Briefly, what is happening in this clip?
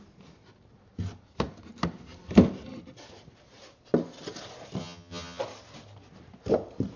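Packing handling noise: a plastic-wrapped unit, cardboard box flaps and styrofoam inserts knocked, scraped and rustled irregularly as the unit is packed into its box.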